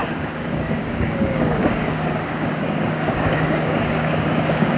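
Motorboat engine running steadily at speed while towing a water skier, heard across open water with wind on the microphone.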